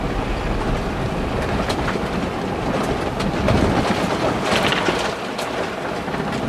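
Ford Bronco driving slowly along a rough gravel trail, heard from inside the cabin: a steady rumble of tyres on gravel with scattered clicks and rattles, and a burst of louder clatter about three and a half to four and a half seconds in.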